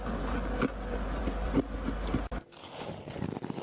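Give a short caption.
Thick freezer frost being scraped and broken up.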